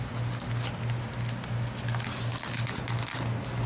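Stiff, heavily collaged paper pages of a spiral-bound altered book crinkling and crackling as a page is turned over. The crackling is loudest in a burst from about two seconds in.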